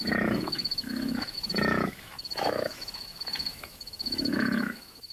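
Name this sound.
lion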